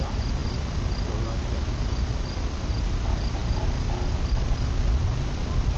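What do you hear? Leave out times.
Crickets chirping in the grass in a faint, steady, evenly repeating pulse.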